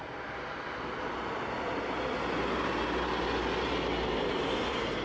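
Box truck driving past on the road, its engine and tyre noise swelling to a peak a little past the middle and then fading away.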